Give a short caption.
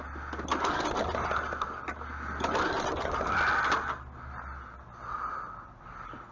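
Push lawn mower being moved over the ground, its wheels and deck scraping and rattling.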